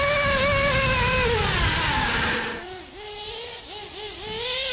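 Modified LRP .32X nitro engine of a 1/8 Kyosho Inferno ST truggy running hard at high revs, heard close with a low rumble. About two and a half seconds in it turns abruptly quieter and more distant, the revs dipping and rising again and again as the throttle is worked.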